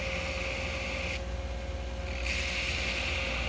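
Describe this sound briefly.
Electric belt grinder running steadily, with four stretches of grinding as flat pieces of scrap saw steel are pressed against the belt.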